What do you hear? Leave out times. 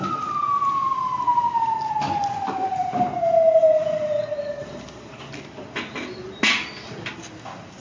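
A siren-like wail that dips, climbs sharply.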